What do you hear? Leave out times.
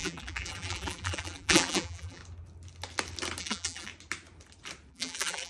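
A snack bar's wrapper crinkling and tearing as it is pulled open by hand, in irregular crackles.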